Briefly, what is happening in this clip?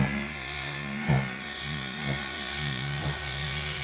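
Air-powered dual-action sander running with a 1500-grit disc, dry-sanding a plastic headlight lens; its steady whine swells and eases as it is pressed on and moved across the lens, with a few brief knocks.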